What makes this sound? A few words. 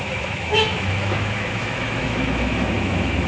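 car interior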